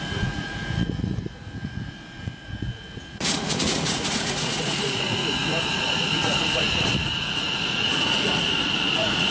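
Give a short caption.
Electric multiple-unit passenger train running past close by, with a steady high whine from its running gear.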